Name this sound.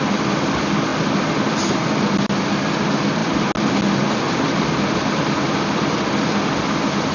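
background noise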